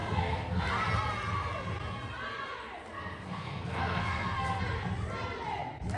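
A group of young female cheerleaders screaming and cheering together in excitement at a stunt. The shouting comes in two swells, dipping about halfway through.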